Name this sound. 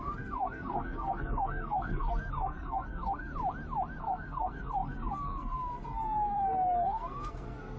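police siren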